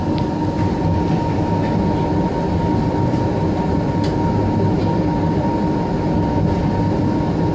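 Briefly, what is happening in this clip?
Passenger train carriage running along the rails, heard from on board: a steady rumble with a constant high hum and a few light clicks.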